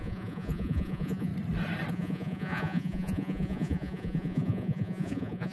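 A boat's outboard motor idling, a steady low, evenly pulsing hum.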